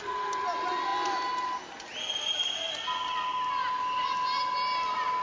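A referee's whistle gives one steady blast of about a second, about one and a half seconds in: the signal for the server to serve. Crowd chatter echoes in the gym around it, with a thin steady high tone underneath.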